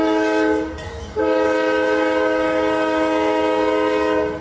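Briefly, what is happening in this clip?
Air horn on the lead locomotive of a Norfolk Southern freight, a GE Dash 8-40CW, sounding a long run of blasts, some long and some short, the pattern blown for a road crossing.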